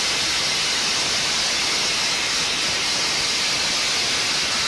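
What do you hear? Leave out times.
Mushtaba bridge-type stone saw's large circular blade cutting through a row of granite blocks: a loud, steady, high hissing grind.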